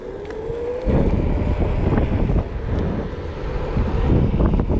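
Onewheel electric board's hub motor whining on the move, its pitch rising over the first couple of seconds as it speeds up. About a second in, loud wind buffeting on the microphone joins it and stays.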